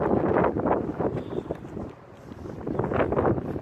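Wind buffeting a phone's microphone in uneven gusts, easing off briefly about two seconds in and then building again.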